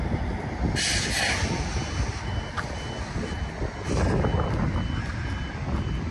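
A vehicle's reversing beeper repeating a high beep about two and a half times a second, starting about one and a half seconds in, over a steady low rumble, with a short burst of hiss just over half a second in.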